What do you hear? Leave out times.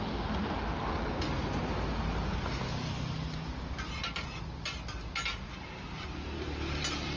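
Martabak frying in oil on a large flat iron griddle: the oil sizzles while metal spatulas scrape and tap against the pan.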